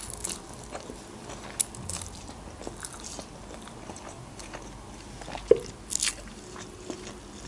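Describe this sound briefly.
Close-miked mukbang eating of pasta nests and raw vegetables.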